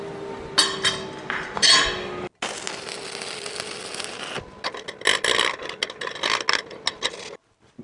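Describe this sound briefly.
Steel plate with a welded-on D-ring handled on a steel welding table.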